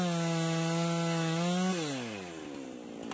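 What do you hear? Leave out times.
Two-stroke chainsaw cutting into a pine trunk at full throttle.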